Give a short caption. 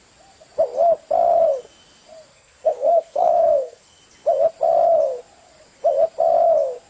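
Spotted dove cooing.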